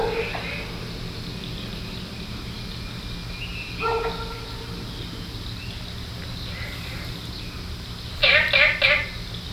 綠屋民宿, Puli Township - Frogs sound
Frogs sound, at the Hostel
Nantou County, Taiwan